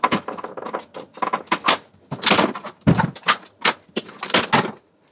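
Irregular plastic clicks and knocks as hands work small shipping gaskets out from between a reverse osmosis unit's filter cartridges and their plastic housing. The loudest knock comes about halfway through, and two more follow close together near the end.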